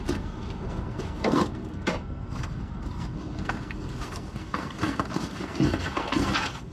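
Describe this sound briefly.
Hand tools and metal parts clicking, knocking and rattling as a truck starter is bolted and wired back in.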